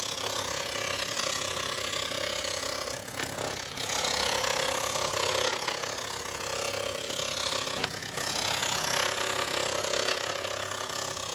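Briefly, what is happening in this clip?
Scroll saw running and its reciprocating blade cutting a spiral spring pattern through a wooden disc, with a steady buzz.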